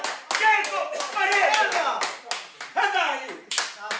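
Several men shouting and cheering in celebration of a goal, with scattered hand claps among the yells.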